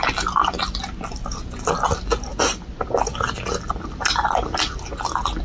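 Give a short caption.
Close-up chewing of fried pork cutlet (donkatsu): a run of wet mouth clicks and light crunches.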